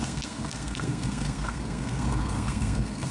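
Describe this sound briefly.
Bicycle rolling along a concrete alley: a steady low rumble of tyres and wind on the microphone, with scattered small clicks and rattles.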